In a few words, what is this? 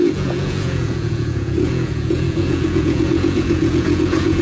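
motorcycle engine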